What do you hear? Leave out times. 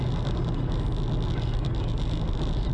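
Steady road and engine noise of a car driving at highway speed, heard from inside the cabin through a dashcam, with a strong low rumble and a faint steady high whine.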